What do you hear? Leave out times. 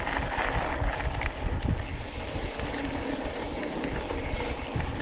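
Mountain bike rolling fast over a rutted dirt and gravel road, heard from a handlebar-mounted camera: steady tyre noise and rattle of the bike over bumps, with wind buffeting the microphone.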